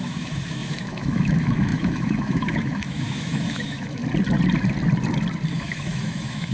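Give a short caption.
Scuba diver breathing through a regulator underwater: a short hiss as each breath is drawn.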